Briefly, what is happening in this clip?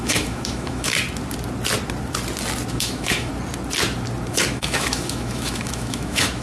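Hands squishing and kneading slime.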